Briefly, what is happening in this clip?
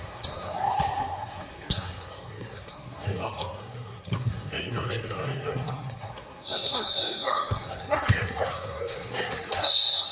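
A basketball bouncing on a hardwood gym floor during play, with players' voices calling out across the court.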